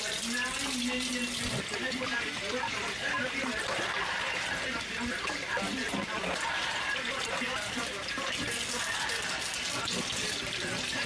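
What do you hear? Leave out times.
Kitchen faucet running steadily from its pull-down spray head, the stream poured into a flowerpot to water a plant, with a few light knocks.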